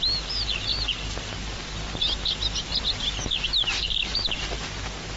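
Small birds chirping in quick runs of short, high chirps, in two spells: one at the start and a longer one from about two seconds in. Faint background hiss lies beneath.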